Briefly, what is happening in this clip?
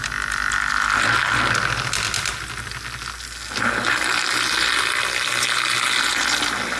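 Handheld battery milk frother on its low setting, its small motor whirring while the wire whisk churns and splashes coffee in a cup.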